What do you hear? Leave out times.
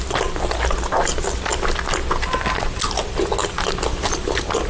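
Close-miked biting and chewing of chewy garae-tteok rice cakes in a thick jjajang sauce: a steady run of small wet, sticky mouth clicks.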